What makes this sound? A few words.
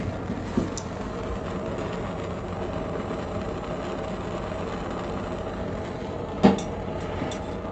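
propane torch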